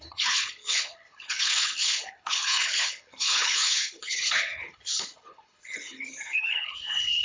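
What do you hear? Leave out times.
Steel putty knife scraping wall putty across a wall in repeated short strokes.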